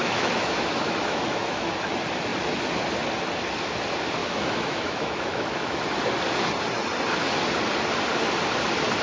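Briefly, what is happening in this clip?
Wizz Air Airbus A321neo's Pratt & Whitney PW1100G geared-turbofan engines at taxi power as it lines up: a steady rushing noise.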